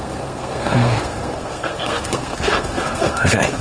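A dog makes a low, soft drawn-out sound for about a second, then things go quiet apart from faint small sounds.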